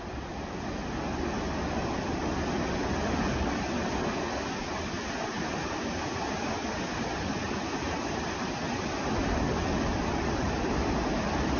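The Rhine Falls, a very large river waterfall, giving a steady deep rushing roar of falling and churning water. It grows louder about a second in, then holds.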